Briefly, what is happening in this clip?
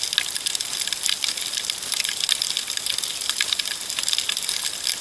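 Underwater shoreline sound: a dense crackle of sharp clicks over a rushing hiss of water.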